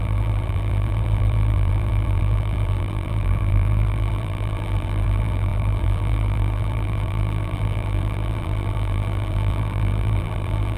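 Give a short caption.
Cessna 182's piston engine and propeller droning steadily, heard inside the cockpit with a constant rush of airflow.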